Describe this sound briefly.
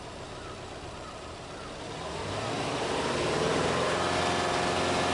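Subaru Impreza S-GT's 2.0-litre turbocharged flat-four boxer engine idling.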